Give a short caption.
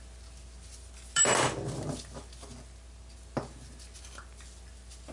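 Steel valves clinking against a cast-iron Mini 1275 A-series cylinder head and the bench as they are pulled out of their guides and set down.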